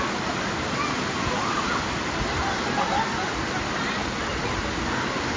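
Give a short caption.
Steady rushing of creek water pouring down a sloping rock slide into a pool, with faint distant voices of people playing in the water.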